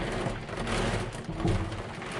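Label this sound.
rain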